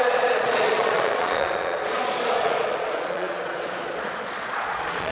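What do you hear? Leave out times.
Table tennis balls clicking off bats and tables in an irregular patter of sharp pings from several tables, echoing in a large sports hall, with voices talking over them.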